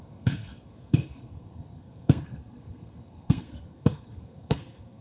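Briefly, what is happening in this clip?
A basketball being dribbled.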